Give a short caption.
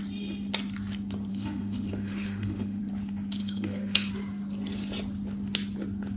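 Close-miked eating sounds: chewing and crunching mouthfuls of singju, a raw vegetable salad, and crispy fried chicken, with scattered sharp clicks and crackles as fingers pick through the salad. A steady low hum runs underneath.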